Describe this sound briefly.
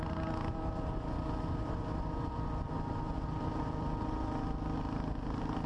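CCM R30 supermoto's 644 cc single-cylinder engine under way. Its pitch climbs and drops back at gear changes a few times, holds steady at cruising speed for a long stretch.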